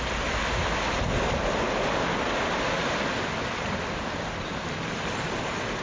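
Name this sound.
ocean surf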